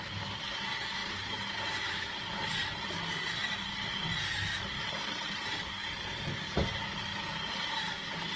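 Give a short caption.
Electric hand mixer running steadily with its dough hooks, kneading chunks of cold butter into flour for a butter-cookie dough. The motor whirs at an even pitch.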